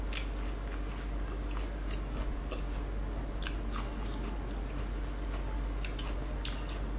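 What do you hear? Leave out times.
Biting and chewing of crisp unripe green mango slices: sharp crunches and mouth clicks at irregular intervals, over a steady low hum.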